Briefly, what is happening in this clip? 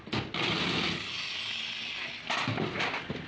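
Corded electric drill driving a self-drilling tek screw into corrugated galvanized iron roofing.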